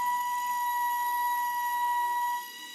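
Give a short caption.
Makita electric palm sander running against a plastic kayak hull.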